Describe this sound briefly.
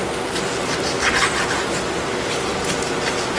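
A chef's knife slicing raw pork belly on a bamboo cutting board.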